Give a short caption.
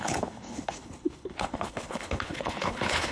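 Brown paper bag rustling and crinkling as a cat moves around inside it.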